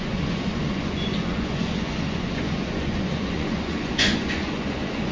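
Steady low hum of running machinery, with a brief scrape about three and a half seconds in.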